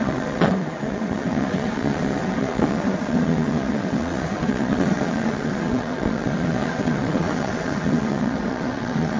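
SDLG crawler excavator's diesel engine running steadily under load as it digs, with one sharp metallic knock about half a second in.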